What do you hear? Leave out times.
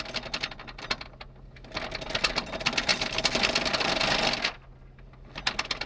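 Anchor chain rattling out over the bow windlass in bursts.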